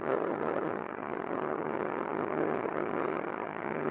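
Loud, steady jet noise from an Airbus A321's CFM56 engines as the airliner rolls out just after touchdown on a wet runway.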